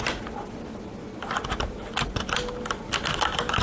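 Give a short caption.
Typing on a computer keyboard.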